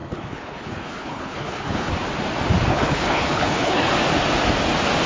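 Water rushing out through open dam gates, a steady noise that grows louder about halfway through, with wind buffeting the microphone.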